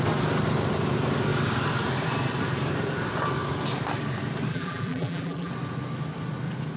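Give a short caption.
A motor vehicle's engine running steadily and fading away.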